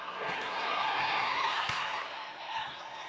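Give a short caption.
Live basketball game sound on a hardwood gym court: the ball bouncing, sneakers squeaking in short repeated chirps, and voices calling out from players and spectators.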